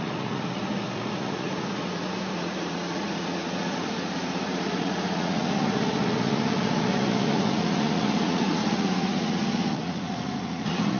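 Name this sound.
truck engine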